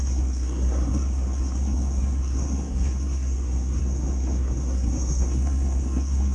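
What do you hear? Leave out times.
Off-road vehicle's engine running steadily at low revs close by, a loud, even, low rumble.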